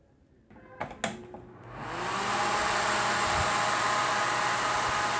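Microwave oven cooling fan, a small shaded-pole motor turning a plastic blade, switched on: two sharp clicks, then the fan spins up within about a second into a steady rushing whir.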